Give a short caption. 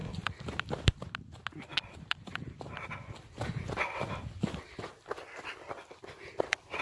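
A trail runner's footsteps on a dirt path.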